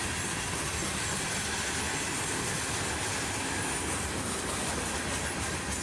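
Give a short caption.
Freight cars of a slow-moving mixed freight train rolling past close by: a steady rumble of wheels on rail with a continuous clickety-clack over the rail joints.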